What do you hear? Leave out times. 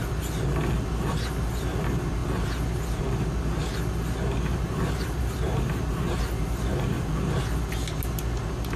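A 52100 steel knife blade being stroked across a wet fine-grit Shapton Pro waterstone carrying only a thin slurry: a soft, continuous scraping with small irregular ticks, over a steady low hum.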